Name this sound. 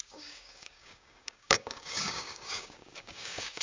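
tissue box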